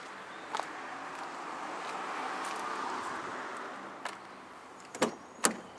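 Vauxhall Astra door handle and latch clicking as the car door is opened: a few sharp clicks near the end, the two loudest close together. Before them a rushing noise swells and fades over a few seconds.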